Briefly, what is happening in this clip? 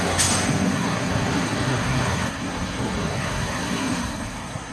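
A Peterbilt 320 garbage truck with a Dadee Scorpion automated side-loader working curbside carts. Its diesel engine runs throughout, revving up and down as the hydraulic arm lifts and dumps the carts. Air-brake hisses and knocks come through, along with two spells of high squealing.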